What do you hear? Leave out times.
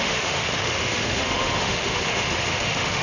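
Enduro dirt bike engines revving and falling back as riders climb a rocky section, mixed with spectators' overlapping voices and shouts.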